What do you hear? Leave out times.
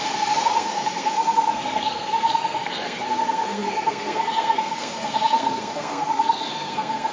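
Outdoor ambience among trees: a continuous, slightly wavering high whine, with short bird-like chirps scattered over it.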